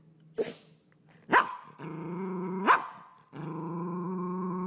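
Cairn terrier growling and barking: a short yap, then two sharp barks each trailing into a long, steady, low growl. The dog is mouthing off in protest at its owner.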